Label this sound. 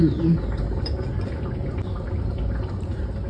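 human voice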